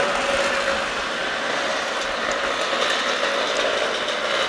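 A stream of motor scooters' small engines buzzing past in traffic, along with cars, as a steady mixed engine and road noise.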